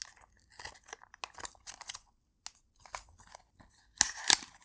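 Packaging being opened and handled during an unboxing: scattered short crinkles, rustles and clicks, with a louder burst of rustling about four seconds in.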